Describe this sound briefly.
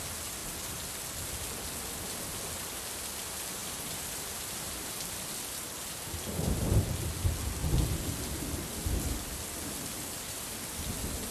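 Heavy rain falling steadily, with rolling thunder rumbling over it several times.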